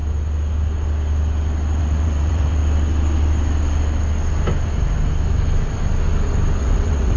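Mercedes Actros truck's diesel engine idling, a steady low hum heard from inside the cab, with a single click a little before halfway.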